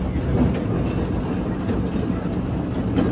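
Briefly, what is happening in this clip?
Open trolley car 1758 rolling toward the listener on its track, wheels clicking and rumbling on the rails over a steady low hum, growing louder as it nears.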